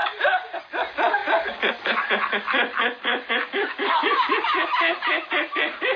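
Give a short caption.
Uncontrollable laughter.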